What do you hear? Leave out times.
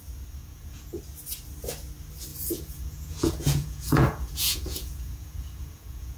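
A metal T-square ruler being handled and slid into place on paper: a few light knocks and rubbing scrapes.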